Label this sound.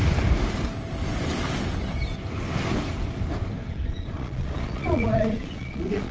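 fabric cover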